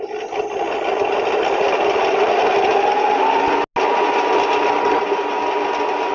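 A lab compressor stage's motor-driven rotor spinning up to half its design speed: a loud rush of air and machinery, with a tone that rises and then holds steady about three and a half seconds in. The sound cuts out for an instant about four seconds in.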